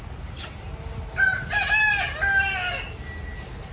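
A rooster crowing once: a call of several drawn-out notes, starting about one and a half seconds in and lasting under two seconds.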